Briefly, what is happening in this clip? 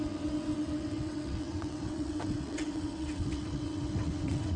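Level crossing barrier mechanism humming steadily as its motor raises the barrier boom to upright.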